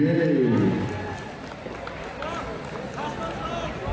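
A man's voice, loud in the first second, then a quieter stretch of crowd murmur with faint, scattered distant voices.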